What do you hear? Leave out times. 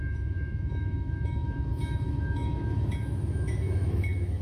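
Canadian National freight locomotives, led by a GE C44-9W diesel-electric, passing close with a heavy low engine rumble and a steady high whine.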